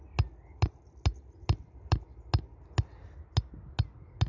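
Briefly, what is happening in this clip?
Claw hammer striking a bent steel wire stake to drive it into the soil.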